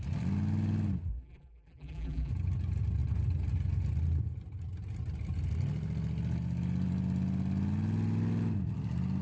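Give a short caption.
Lifted mega truck's engine revving hard under load as it drags an evergreen shrub out by the roots on a chain.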